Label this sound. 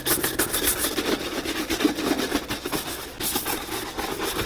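shoe brush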